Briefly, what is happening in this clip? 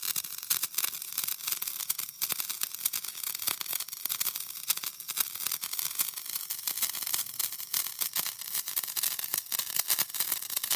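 A handheld sparkler firework burning, giving off a dense, continuous crackle of rapid pops and fizzing as it throws sparks.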